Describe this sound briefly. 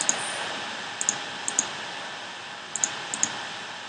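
Computer mouse clicks, single and in quick press-and-release pairs, scattered irregularly over a steady background hiss as dropdown menu options are selected.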